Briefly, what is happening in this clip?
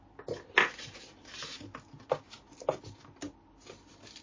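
Clear plastic wrap crinkling and rustling in irregular bursts as hands dig through a styrofoam packing tray, with a few sharp clicks and knocks of small plastic parts.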